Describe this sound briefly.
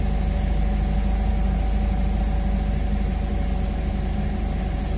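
Forklift engine idling steadily, a constant low rumble with a steady whine on top.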